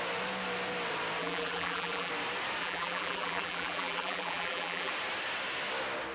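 A two-wheel-drive pulling truck's engine running flat out under full load as it drags the weight-transfer sled, front wheels lifted off the dirt. The sound is loud and steady with a slightly wavering pitch, dropping away near the end.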